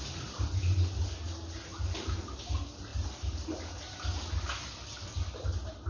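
Water running steadily for about six seconds, then stopping, over an uneven low rumble.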